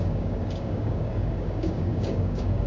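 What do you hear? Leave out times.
Paint cans, cups and bottles being picked up and set down on a workbench, a few short knocks and clinks.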